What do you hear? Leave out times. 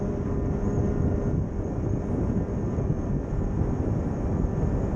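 Snowmobile engine running steadily at trail speed.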